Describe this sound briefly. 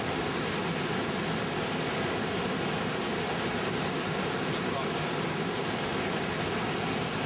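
Steady, loud rushing noise of wind and moving water, with a faint even hum under it.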